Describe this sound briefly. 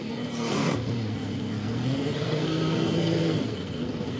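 A motorboat's engine running at low speed.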